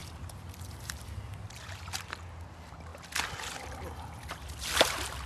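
Shallow water sloshing and splashing around rubber boots as a man wades in a drainage ditch. A sharper splash comes about four and a half seconds in, over a steady low rumble.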